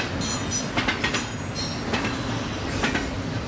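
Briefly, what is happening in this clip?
Train cars rolling past steadily, their wheels clicking over the rail joints in a continuous, uneven stream.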